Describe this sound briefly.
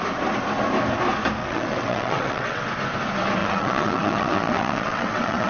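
1938 prewar Lionel 249E O gauge 2-4-2 toy steam locomotive running on three-rail track: a steady whir of its electric motor and gears with wheel rattle on the rails.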